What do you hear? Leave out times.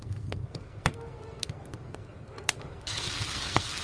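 A run of irregular sharp clicks and taps.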